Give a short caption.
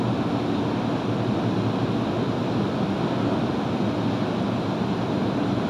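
Seibu 30000 series electric commuter train standing idle at the platform, giving a steady hum and hiss from its running on-board equipment.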